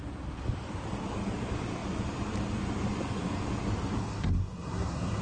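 Volvo V60 2.4 D5 five-cylinder diesel idling, heard from inside the cabin as a steady low rumble. A single dull thump comes about three-quarters of the way through.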